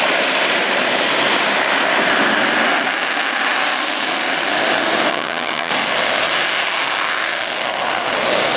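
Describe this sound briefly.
Twin turbofan engines of an EA-18G Growler running on the runway: a steady rushing jet noise.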